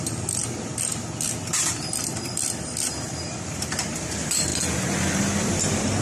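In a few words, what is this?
washer and nut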